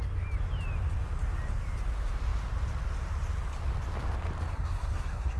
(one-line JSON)
{"title": "botanischer garten, Berlin, Germany - blackbird", "date": "2013-05-16 11:49:00", "description": "sounds of irrigation, traffic noise, blackbird, drops of water", "latitude": "52.45", "longitude": "13.31", "altitude": "46", "timezone": "Europe/Berlin"}